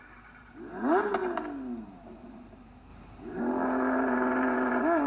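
Car engine revving: a quick rev up and back down about half a second in, then held at steady revs from about three seconds in, with a small blip near the end.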